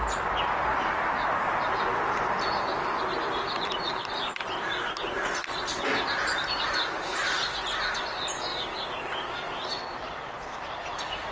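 Small songbirds chirping: many short, high call notes, busiest from about two and a half seconds in to near the end, over steady background noise.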